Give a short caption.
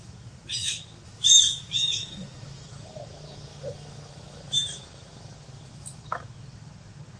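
Short, high-pitched animal chirps.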